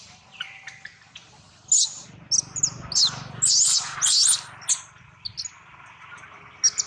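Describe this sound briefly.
Baby macaque screaming.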